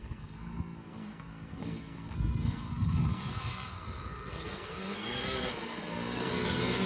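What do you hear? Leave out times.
Husqvarna 65cc two-stroke kids' dirt bike engine revving up and down as it is ridden, its pitch rising and falling with throttle and gear changes.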